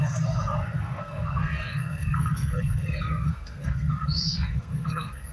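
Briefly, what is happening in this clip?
Birds chirping now and then.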